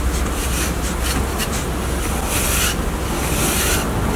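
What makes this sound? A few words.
brush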